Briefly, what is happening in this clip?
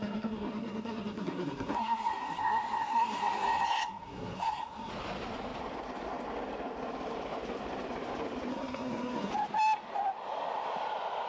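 Steam locomotive running with a steady noise of exhaust and wheels.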